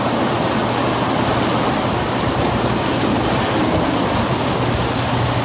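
Steady rushing noise of car wash tunnel equipment with a low, even hum underneath, as a car rolls slowly into the tunnel.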